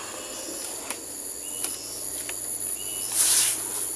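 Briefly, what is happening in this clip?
A steady, high-pitched insect chorus runs throughout. Scattered short clicks and a few brief rustles break over it.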